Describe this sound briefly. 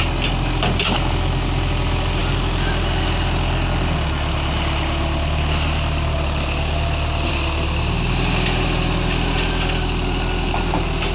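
Diesel engine of an excavator running steadily while its hydraulic boom and bucket work in the water.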